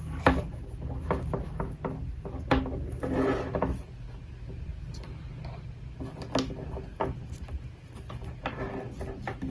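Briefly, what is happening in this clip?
A white Apple USB-C charge cable being uncoiled and handled: quiet rubbing and sliding of the cable against itself and the fingers, with many scattered light taps and clicks as it knocks on a wooden tabletop.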